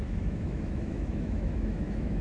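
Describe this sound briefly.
Airliner engines and runway roll heard from inside the passenger cabin: a loud, steady rumble as the plane moves along the runway at speed.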